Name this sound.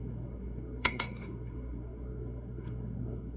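spoon and glass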